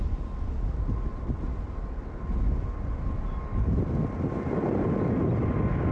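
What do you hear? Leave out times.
Departing Boeing 777-300ER's GE90 jet engines, heard as a steady distant whine under wind gusting on the microphone.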